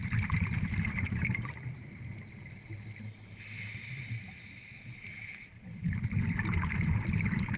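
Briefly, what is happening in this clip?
Scuba diver breathing through a regulator, heard through the camera's waterproof housing.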